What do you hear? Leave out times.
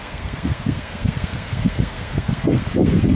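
Wind buffeting the microphone in irregular low rumbling gusts, in two long spells, with a steady high-pitched insect call running underneath throughout.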